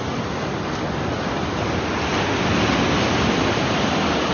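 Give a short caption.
Sea surf washing onto a sandy beach, with wind on the microphone.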